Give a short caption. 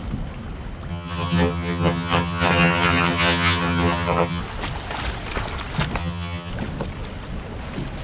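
Wind rushing over the microphone.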